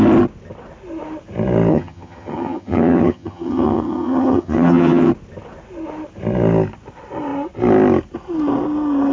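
An animal's low, pitched calls, about one a second. The same run of five calls is heard twice.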